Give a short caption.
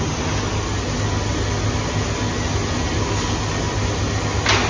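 Vacuum tester's pump on a valve-seat machine running with a steady low hum, as the valves of an aluminium cylinder head are checked for sealing in their seats.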